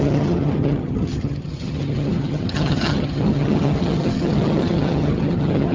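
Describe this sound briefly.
Wind buffeting the camera's microphone on a moving open chairlift: a loud, steady low rush that dips briefly a few times.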